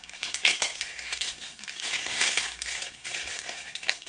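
Plastic packaging and bubble wrap crinkling and rustling in irregular crackles as a mailed hardback book is pulled out of its wrapping.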